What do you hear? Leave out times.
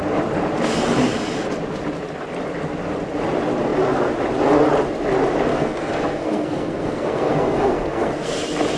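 Mountain bike rolling along a dirt trail: a steady rumble of tyres and rattling bike parts, with a low hum.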